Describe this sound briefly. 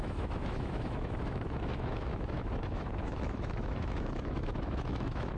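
Steady wind rushing over a GoPro's microphone on a moving motorcycle, with the Royal Enfield Himalayan's single-cylinder engine and tyres running underneath at an even cruising speed.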